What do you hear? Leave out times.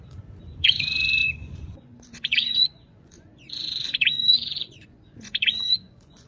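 Ashy tailorbird (Orthotomus ruficeps) calling.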